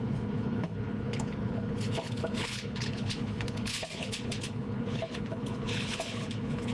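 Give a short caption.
A metal spatula scraping and clicking on steel grill grates as a smoked salmon fillet is worked loose and lifted off.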